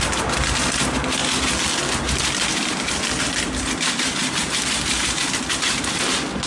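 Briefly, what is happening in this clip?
Coarse Montreal steak spice rattling out of a large plastic shaker jar as it is shaken over a meat roast.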